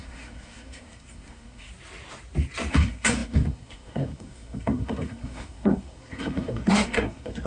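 Irregular light knocks and clacks of a screwdriver and a rubber flip-flop sole being handled on a desktop, starting about two seconds in.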